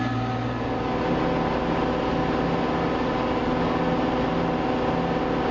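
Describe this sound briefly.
Engine of a 400-ton Marine Travelift boat lift running steadily with the boat held in its slings.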